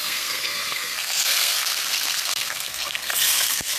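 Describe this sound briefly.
Pieces of snakehead fish sizzling as they shallow-fry in hot oil in an aluminium wok.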